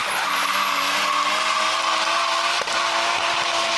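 Drift car's engine held at steady high revs while its spinning rear tyres squeal and skid sideways through a drift. A single sharp click about three seconds in.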